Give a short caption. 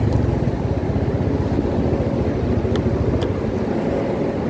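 Honda Beat scooter's small single-cylinder engine running at low riding speed.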